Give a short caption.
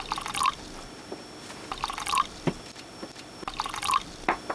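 Nail polish dripped from a small glass bottle onto water in a plastic tub: a series of small drips and light clicks, with three short scraping sounds in between.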